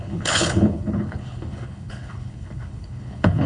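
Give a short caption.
Ratchet wrench with a 10 mm socket loosening a side-mirror mounting bolt.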